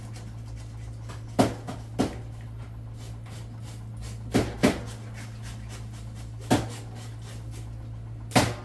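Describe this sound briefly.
Sharp knocks and clicks as fish fillets are set down on a metal tray, over a steady low hum.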